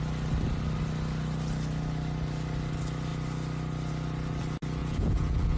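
A motor-driven sprayer pump runs with a steady low hum while a hose lance hisses out a water spray onto trees. The sound cuts out for an instant about five seconds in, followed by low rumbling thumps.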